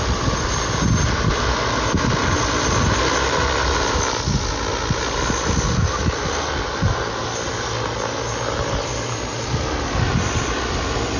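Agricultural spraying drone's rotors humming steadily, the pitch wavering slightly, with wind rumbling on the microphone at the start and again near the end.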